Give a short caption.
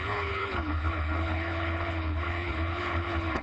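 Kart cross buggy's engine heard onboard at racing speed, its pitch rising and falling over and over as it revs up and eases off through the corners, over a constant low rumble.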